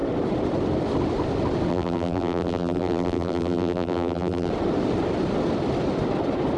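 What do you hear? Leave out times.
Class 66 diesel locomotive's two-stroke V12 engine and wheels running steadily, heard from inside its cab as it travels along the line.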